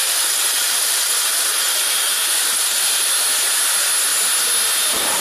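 Jet-powered drag car's turbine engine running: a loud, steady rush with thin high whistling tones. About four and a half seconds in, a deeper, fuller blast joins it as the afterburner lights.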